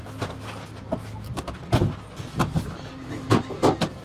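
Garage door panels being handled and stood against a stud wall: scattered knocks, clacks and scrapes, with several louder knocks close together near the end.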